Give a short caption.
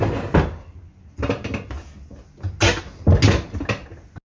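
Irregular knocks, clunks and rubbing as a motorcycle front tire and wheel are handled on a manual tire changer.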